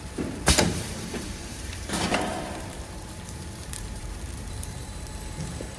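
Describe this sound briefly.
Automatic nurungji (rice cracker) machine at work.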